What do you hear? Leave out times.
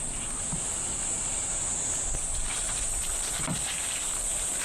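Steady high-pitched insect chorus, with soft handling noises from a plastic-gloved hand working a raw eel fillet on a wooden cutting board: a few light taps and a plastic crinkle.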